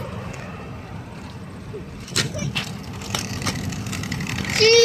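Kick scooter wheels rolling on concrete with a low, steady rumble and a sharp click about two seconds in. Near the end a child's high voice calls out loudly for about a second, wavering in pitch.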